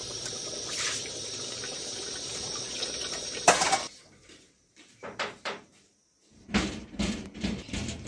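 A pot of soup cooking, with a steady bubbling hiss that ends in a sharp knock about three seconds in. After a brief gap comes a busy run of short knocks and clatter.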